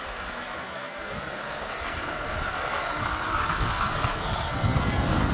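Keeway Cafe Racer 152's single-cylinder engine pulling away and speeding up, its note rising and growing steadily louder, with wind rush on the microphone.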